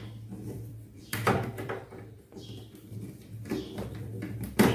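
Hands working a plastic RO float switch and its screws into the purifier's frame: rubbing and scraping with two sharp knocks, one about one and a half seconds in and one near the end, over a low steady hum.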